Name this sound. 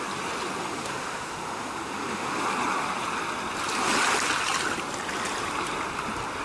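ocean waves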